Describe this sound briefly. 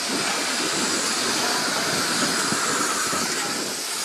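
Pere Marquette 1225, a 2-8-4 Berkshire steam locomotive, rolling past with a loud, steady hiss of escaping steam, heard along with the train running on the rails.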